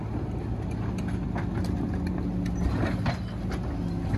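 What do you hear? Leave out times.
Rear-loader garbage truck running at the curb while trash is loaded and compacted.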